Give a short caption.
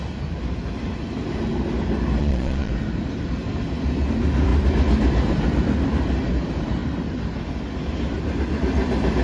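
Freight cars of a long train rolling steadily past: the rumble and clatter of steel wheels on the rails, from intermodal container flatcars and flatcars loaded with military trucks.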